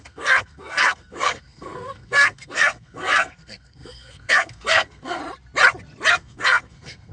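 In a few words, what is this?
dog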